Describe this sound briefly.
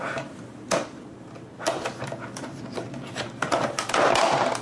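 Stiff clear plastic clamshell packaging being pried apart and pulled open by hand: scattered clicks and crinkles.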